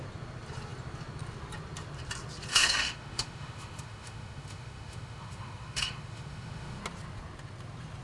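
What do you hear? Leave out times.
Metal tongs clinking against a stainless-steel scoop as braised snacks are loaded and shuffled in it: a handful of sharp metallic clinks spread out.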